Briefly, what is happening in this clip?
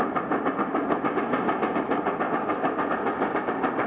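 Western Maryland Scenic Railroad's 2-8-0 steam locomotive No. 734 working hard with a freight train. Its exhaust comes as a rapid, even string of beats that runs without a break.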